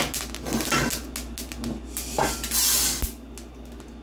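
Flaxseeds crackling and popping as they dry-roast in a hot steel pan, a quick run of sharp ticks. About two and a half seconds in comes a brief rushing noise ending in a knock, then it goes quiet.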